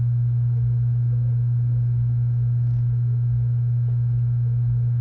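A steady low-pitched hum at an unchanging level, with a faint light tick right at the start and another about two and a half seconds in.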